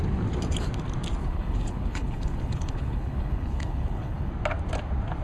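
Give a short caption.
A steady low rumble.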